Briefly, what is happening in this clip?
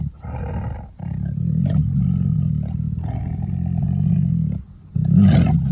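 Tiger roaring: a run of deep roars with brief breaks between them.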